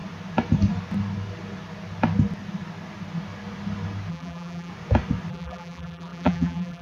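Computer mouse clicking: four short double clicks spread over several seconds, over a steady low hum.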